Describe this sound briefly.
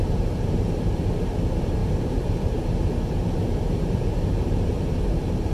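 A truck's engine idling, heard from inside the cab as a steady low rumble while the truck stands still.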